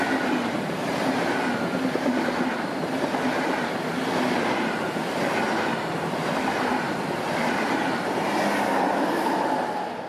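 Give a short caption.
Two SBB electric passenger trains, one after the other.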